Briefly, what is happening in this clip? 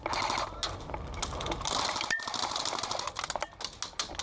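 Airsoft guns firing.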